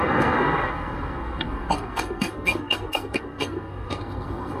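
Loose Mercedes-Benz plastic wheel center cap clicking as a finger presses it in and out of its seat in the alloy wheel: a quick run of about ten sharp clicks, starting about two seconds in. The clicking marks a cap that sits too loosely in the wheel and could fall out at any time.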